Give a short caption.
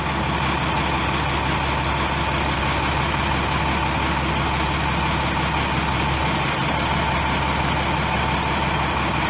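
International MaxxForce 10 9.3-litre inline-six turbo diesel engine of a bucket truck running steadily at idle.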